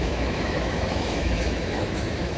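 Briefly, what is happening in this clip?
Tank cars of a Canadian National freight train rolling past, with a steady rumble of steel wheels on rail and clicking over the rail joints.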